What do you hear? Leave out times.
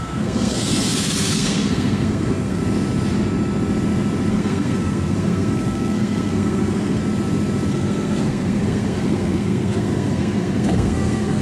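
1995 LVD 240-ton hydraulic press brake running with a steady hum from its hydraulic system.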